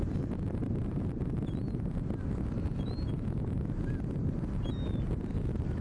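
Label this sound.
wind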